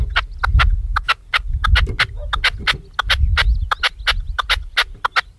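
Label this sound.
partridge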